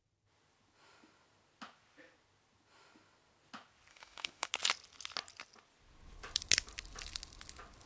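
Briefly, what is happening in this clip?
Horror sound-design effect of crackling and cracking.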